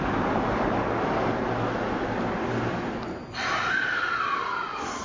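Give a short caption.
Osaka Metro 400 series electric train with Hitachi hybrid SiC VVVF inverter.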